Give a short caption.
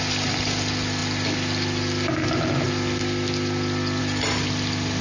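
Sliced bitter gourd frying in hot oil in a pan: a steady sizzle.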